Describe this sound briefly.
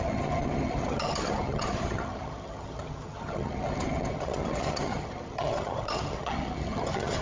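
Irregular light clicks, clinks and scrapes of copper wire stitches being threaded through the pre-drilled holes of thin plywood kayak panels, with occasional soft knocks of the wood.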